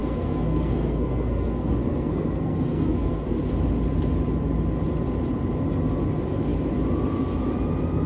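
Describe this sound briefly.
Eurotram running along its line with a steady low rumble of wheels on rail.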